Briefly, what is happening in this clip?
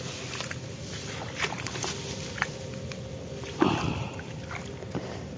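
Shallow paddy water splashing and sloshing as someone wades and works through it while electrofishing.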